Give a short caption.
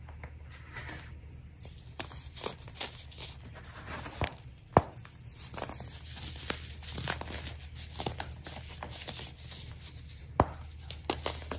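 Hands crushing and crumbling chunks of compressed baking soda.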